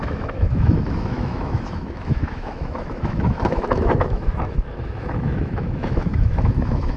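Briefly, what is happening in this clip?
Mountain bike descending a rough dirt trail at speed: tyres rolling over dirt and rocks and the bike knocking and rattling over bumps, with steady wind on the microphone.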